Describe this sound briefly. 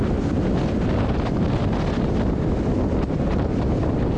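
Heavy wind noise buffeting the microphone of a motorcycle moving at road speed: a loud, steady low rush with irregular gusts.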